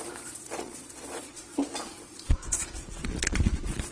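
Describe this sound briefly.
Scattered clicks, taps and knocks of a hex key and steel parts being handled on a lathe carriage during assembly.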